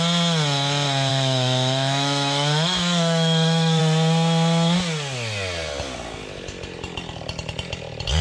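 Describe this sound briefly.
Husqvarna 372XP two-stroke chainsaw bucking logs into rounds, running at full throttle with its engine note sagging and recovering as the chain bites.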